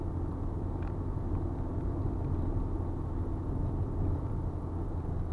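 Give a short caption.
Car interior drone picked up by a windshield-mounted dashcam: a steady low engine and road rumble with vibration noise.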